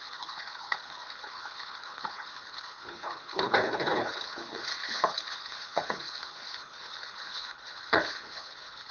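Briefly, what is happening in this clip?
Cooked rice frying with scrambled egg in a hot non-stick pan, sizzling while a spatula stirs and scrapes it, with scattered sharp knocks of the spatula against the pan.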